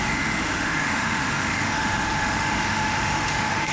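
Flake ice machine running steadily under test, its Refcomp piston compressor giving a steady low hum with a high, even whine over it. A few light ticks come near the end.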